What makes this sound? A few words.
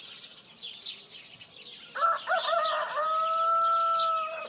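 rooster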